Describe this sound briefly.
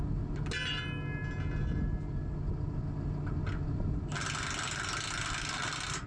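Tractor diesel engine idling steadily.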